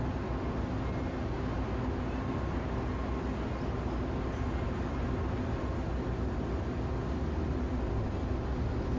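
Steady low rumbling noise with a few faint held tones above it, rising slightly near the end.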